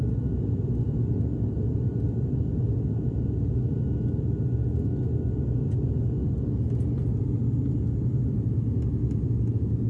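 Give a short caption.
Airliner cabin noise during takeoff and initial climb: a loud, steady rumble of jet engines and airflow.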